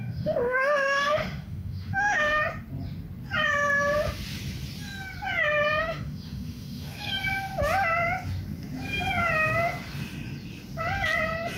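Domestic calico cat meowing over and over, about eight meows each dropping in pitch at the end, a call every second and a half or so: insistent meows asking for help.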